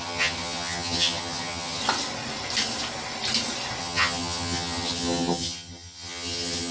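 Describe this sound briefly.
Tap water running into a bathroom sink, with repeated splashes throughout.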